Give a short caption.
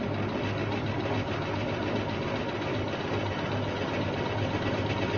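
Siemens Siwamat 7163 iQ washing machine spinning its drum at a steady speed: an even motor hum and whine with machine vibration, slowly getting a little louder.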